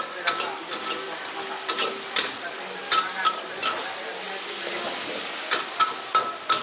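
Chicken and beef sizzling in hot oil in a wok while a metal spatula scrapes and strikes the wok, giving irregular short ringing clanks over the steady frying hiss.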